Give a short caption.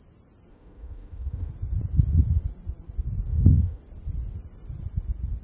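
Cicadas singing in a steady, high-pitched chorus.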